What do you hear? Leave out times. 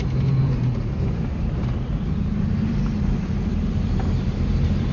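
Car engine running steadily with road noise while the car makes its way down a steep, winding hill road, heard from inside the car.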